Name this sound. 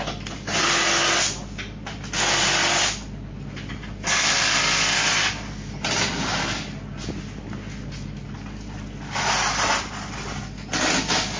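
power tool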